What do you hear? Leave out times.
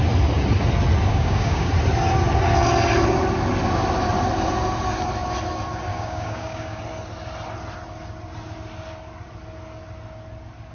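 Freight train passing on diesel power.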